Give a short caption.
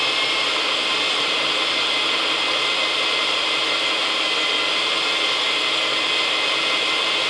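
Electric magnetic-base drill press running steadily under load, its bit boring into steel round stock, a constant motor whine.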